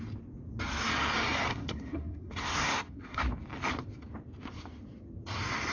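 Knife blade slicing through a sheet of printer paper: several hissing cuts, a long one about half a second in and another near the end, with shorter broken strokes between. The TOPS Tex Creek XL's 1095 carbon-steel edge, dulled by hard batoning, still cuts well but snags a little near the tip.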